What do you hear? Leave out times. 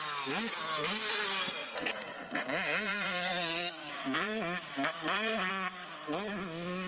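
Yamaha YZ125 two-stroke dirt bike with a Pro Circuit exhaust, revving hard on a supercross track. The pitch climbs and drops again and again as the throttle is opened and chopped through the jumps.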